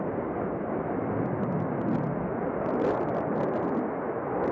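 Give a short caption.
Sukhoi Su-35 fighter jet engines: loud, steady jet noise.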